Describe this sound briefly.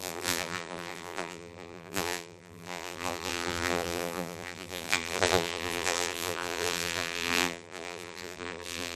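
Rustling and crinkling of large wall sticker sheets as their backing paper is peeled and handled and the stickers are pressed onto the wall, coming and going unevenly.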